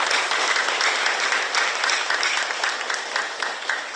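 Audience applauding, a dense round of clapping that thins out and eases off near the end.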